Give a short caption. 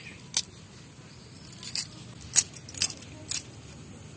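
Small fish being cleaned by hand with wood ash: scattered sharp clicks and light scraping as fingers rub and pinch the fish, about six clear clicks in all.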